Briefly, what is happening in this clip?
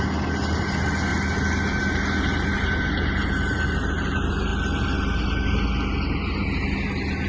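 Distant Massey Ferguson 8120 tractor engine running steadily at work baling hay, a low even hum.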